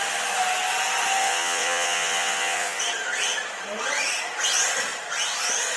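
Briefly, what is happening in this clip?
Team Associated RC18R electric RC drift car's motor and gears whining as it slides around a concrete floor, the pitch sweeping up and down as the throttle is blipped.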